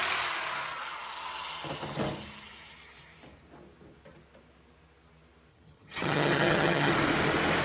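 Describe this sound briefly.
Handheld electric sheet-metal shear running and cutting through thin steel sheet, a steady motor-and-cutting noise.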